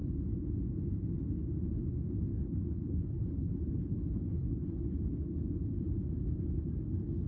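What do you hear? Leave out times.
Steady low rumble inside a Boeing 737-800's cabin during the climb after takeoff: the CFM56-7B turbofans at climb thrust and the rush of air past the fuselage.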